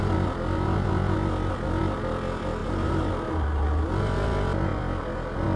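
HYET 6-inch, half-horsepower bench grinder-buffer running steadily, with a steady hum, while an axe head is held against its spinning wheel to clean the rust off, the steel scrubbing on the wheel.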